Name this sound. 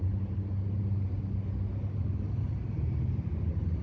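crossing bell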